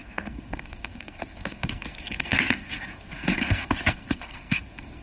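Paper flap of a children's lift-the-flap book being handled and lifted: scattered light clicks and rustles of paper, with one sharp snap about two and a half seconds in and a short rustle a second later.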